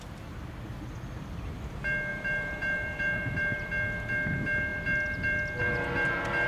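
Air horn of an approaching diesel locomotive, an ex-Conrail GE C40-8, sounding one long steady multi-note chord that starts about one and a half seconds in and grows fuller, with lower notes joining near the end, over a low rumble.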